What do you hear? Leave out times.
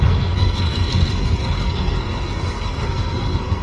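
Diesel-electric locomotive engines running with a steady low rumble as two coupled locomotives move slowly along the track, with a few faint short high squeaks.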